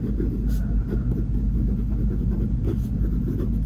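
Gel-ink rollerball pen writing on notebook paper: faint scratching of short handwriting strokes as the pen glides smoothly across the page.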